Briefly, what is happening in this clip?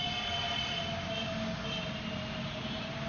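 Dense city traffic heard from inside a car: a steady low rumble of vehicles.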